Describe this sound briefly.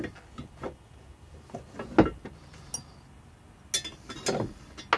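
Irregular clinks and knocks of wrenches, small bolts and the sewage pump's housing being handled and set down on a workbench during disassembly.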